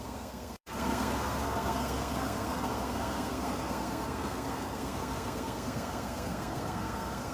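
Tractor-driven Guru Nanak paddy thresher running steadily as it threshes rice, a continuous machine drone. The sound cuts out for an instant about half a second in, then carries on slightly louder.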